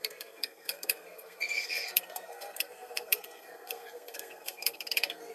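Knife cutting small round green vegetables on a wooden board: a quick, irregular series of sharp taps, several a second.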